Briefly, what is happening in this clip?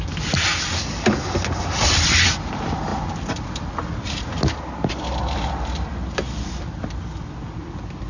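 Handling sounds inside a car's cabin: a few sharp clicks and knocks.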